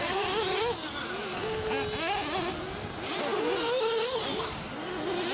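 Several nitro RC buggies' small glow-fuel engines buzzing at once, their pitch rising and falling as they accelerate and brake around the track. One passes closer and is loudest about four seconds in.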